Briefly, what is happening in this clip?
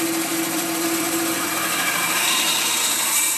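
Bandsaw running steadily and ripping a thin strip off a block of wood, the cutting noise laid over a constant motor hum.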